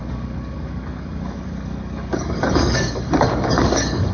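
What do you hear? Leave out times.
Rough outdoor noise with several sharp knocks as the rally car runs on a dirt road.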